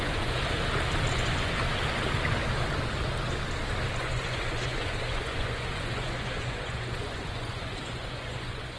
michelau, river sauer
At the river sauer, the sound of the floating water - Coming from the nearby station and reflecting on the water - the sound of a train driving into the station and a french announcement followed by the constant river sound and some birds chirping inside the forest.
Michelau, Fluss Sauer
Am Fluss Sauer, das Geräusch von fließendem Wasser. Vom nahen Bahnhof kommend und im Wasser spiegelnd. Das Geräusch von einem Zug, der in den Bahnhof einfährt und eine neue Durchsage, gefolgt von einem konstanten Flussgeräusch und einigen Vögel, die im Wald zwitschern.
Michelau, rivière Sauer
Sur la rivière Sauer, le bruit de l’eau qui coule – En provenance de la station proche et se répercutant sur l’eau – le bruit d’un train entrant en gare et une annonce en français suivie du bruit continu de la rivière et quelques oiseaux gazouillant dans la forêt.
Project - Klangraum Our - topographic field recordings, sound objects and social ambiences